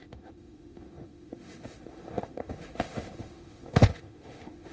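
Hands handling a cardboard toy box: faint rustles and light taps, with one sharp knock about four seconds in.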